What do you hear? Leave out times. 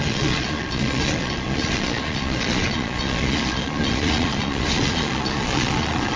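Empty freight flatcars rolling past, their wheels clattering steadily over the rail joints.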